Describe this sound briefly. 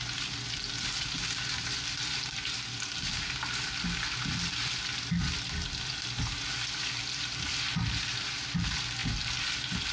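Chopped green onion, garlic, ginger and chili flakes sizzling steadily in hot oil in a nonstick frying pan, stirred with a silicone spatula, with a few knocks of the spatula against the pan.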